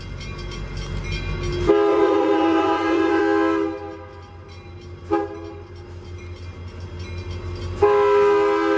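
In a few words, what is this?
train horn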